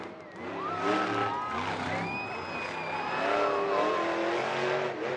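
Monster truck engine revving hard. The pitch climbs about half a second in and holds, dips, then climbs higher and holds for a couple of seconds before falling away and wavering near the end.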